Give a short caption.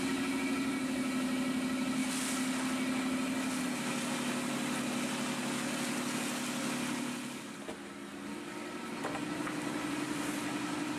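Boat engine running.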